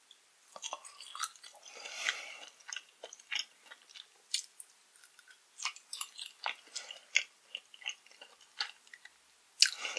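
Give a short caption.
Close-miked mouth sounds of chewing a soft layered watermelon jelly slice coated in sour gel: irregular wet smacks and sharp little clicks.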